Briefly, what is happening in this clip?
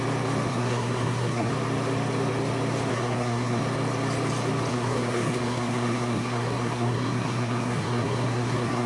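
A steady low mechanical hum, with a few faint clicks and rustles over it.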